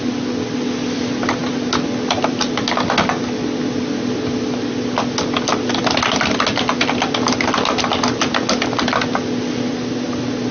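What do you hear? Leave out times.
Typing on a computer keyboard: a few scattered key taps.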